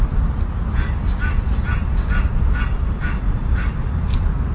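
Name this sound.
waterfowl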